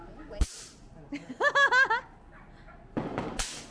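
Two bang snaps (traqui-traqui throw-down snappers) cracking sharply as they are thrown and strike the floor, one about half a second in and another near the end, each with a brief hiss.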